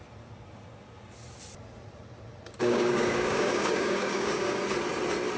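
Ninja countertop blender's motor starts abruptly about two and a half seconds in and runs loud and steady, blending a spice and tomato mixture, after a low steady hum.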